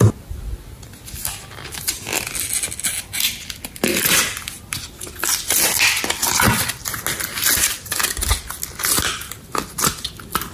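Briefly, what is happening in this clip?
Soft modelling clay being pulled out of a thin clear plastic mould and stretched by hand: irregular crackling and clicking of the plastic and sticky tearing of the clay.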